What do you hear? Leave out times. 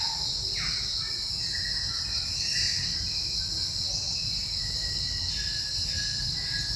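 Forest insects buzzing in a steady high drone, with runs of short chirping bird calls at times and a low rumble underneath.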